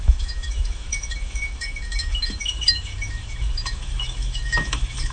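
Beagles' collars jingling faintly as the dogs move at the open dog box: scattered light metallic tinkles at the same few high pitches, with a couple of sharp clicks. A low rumble of wind on the microphone lies underneath.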